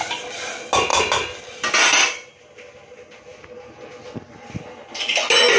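Metal pots and utensils clattering around an aluminium pressure cooker on a gas stove: sharp knocks about one and two seconds in, then a louder run of clanks near the end as the cooker is handled and its lid set on.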